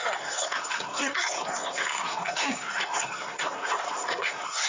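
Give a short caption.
A table tennis ball clicking sharply and irregularly as it bounces on the table and is batted back, with voices in the background.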